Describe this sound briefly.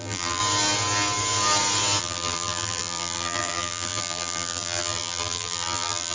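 Jointer of a SICAR Furore 300 combination machine running steadily.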